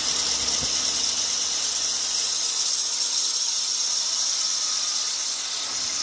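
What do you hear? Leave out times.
Cadillac Fleetwood Brougham's LT1 5.7 L V8 idling unevenly, with a steady high-pitched squeal from the belt-driven accessories. The owner takes it for the sign of a failed A/C compressor that has been burning the drive belt.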